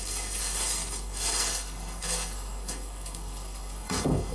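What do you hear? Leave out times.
Hollow metal tubes of a baby jumper stand clinking and knocking against each other as they are handled and fitted together, in irregular knocks, some ringing briefly.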